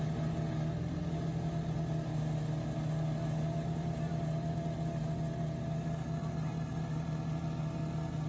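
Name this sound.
car exhaust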